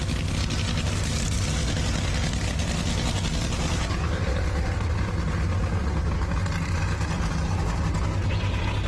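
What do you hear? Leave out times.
Steady low engine drone heard from inside a vehicle cabin.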